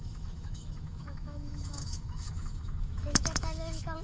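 Steady low road and engine rumble heard from inside a moving vehicle crossing a bridge, with a cluster of three or four sharp clicks near the end.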